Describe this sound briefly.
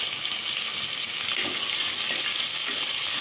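Sliced onions frying in hot oil and ghee in a metal pressure cooker.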